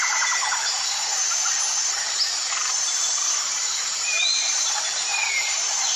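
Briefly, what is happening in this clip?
Natural outdoor ambience of birds and insects.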